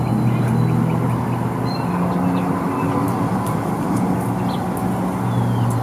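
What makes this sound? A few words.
songbird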